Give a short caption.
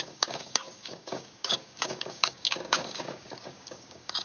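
Chicken pieces in a pot sizzling with a steady hiss.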